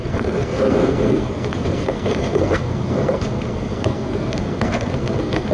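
Scattered small plastic clicks and handling noise from fitting a syringe into a Graseby MS16A syringe driver and fastening it in place.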